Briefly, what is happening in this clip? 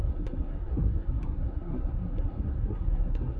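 Steady low rumble of a truck's engine and tyres on a wet road, heard from inside the cab while it rolls slowly.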